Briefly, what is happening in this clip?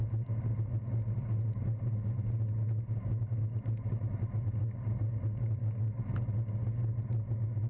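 Loud, steady low rumble of a bicycle ride on wet pavement, the wind and road vibration picked up by a handlebar-mounted GoPro Hero 2. It sounds dull, with little high end.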